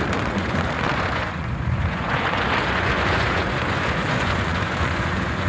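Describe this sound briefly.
Rushing wind noise on the microphone, swelling and easing.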